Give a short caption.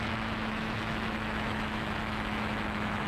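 Propeller aircraft motor heard from on board, a steady drone over rushing wind noise.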